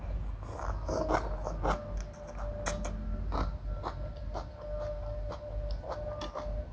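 A person chewing a mouthful of soft rice noodles close to the microphone, with many short wet mouth clicks and smacks. A faint steady hum runs underneath.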